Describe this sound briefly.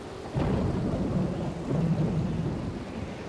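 Thunderstorm.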